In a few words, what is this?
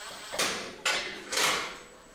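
impact driver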